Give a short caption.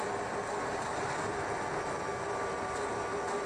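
Onboard sound of a 2021 Mercedes W12 Formula 1 car's 1.6-litre turbocharged V6 hybrid engine, running at high, nearly steady revs down a straight.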